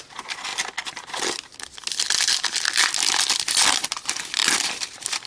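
Hockey card pack's wrapper being torn open and crinkled in the hands, a dense crackling that is loudest in the middle and dies away near the end.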